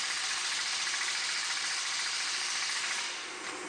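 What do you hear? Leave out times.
Steady machine noise with a strong hiss from shop machinery.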